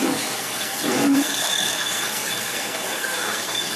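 Water swirling in a glass beaker on a Stir-Plate 3000 magnetic stirrer as its speed is turned up, with a faint high steady whine. A short low sound stands out about a second in.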